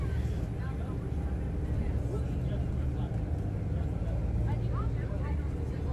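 Airport shuttle bus running, a steady low engine and road rumble heard from inside the passenger cabin.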